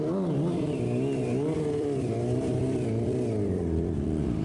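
Sport motorcycle engine revving, its pitch rising and falling again and again as the throttle is worked.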